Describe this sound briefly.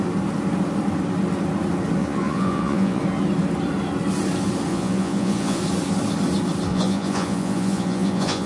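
Commercial gas wok range and its kitchen exhaust running with a steady drone, while a metal ladle clanks and scrapes repeatedly against a steel wok during a stir-fry, with sizzling food.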